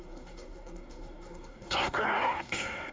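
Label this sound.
whisper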